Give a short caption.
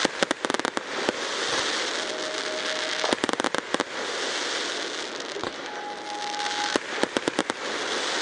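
Aerial fireworks bursting, with sharp bangs and crackles coming in quick clusters several times over.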